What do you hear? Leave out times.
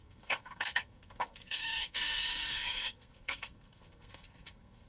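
Handheld power drill running in many short bursts, its motor whine shifting in pitch, each burst starting and stopping abruptly.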